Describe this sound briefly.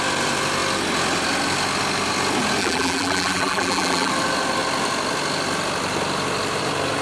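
John Deere 6430's turbocharged four-cylinder diesel (JD 4045) running as the tractor drives.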